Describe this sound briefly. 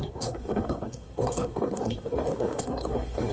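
Acrylic paint dripping through the holes of a metal barbecue grate onto a wet-painted canvas.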